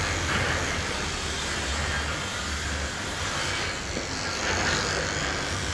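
Corded electric hair clippers running with a steady low buzz while being worked over short hair on the head.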